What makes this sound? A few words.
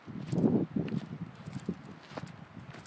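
footsteps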